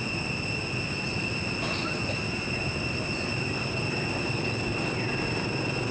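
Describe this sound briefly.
Insects buzzing in the forest: a steady, unbroken high-pitched drone, with a couple of faint clicks.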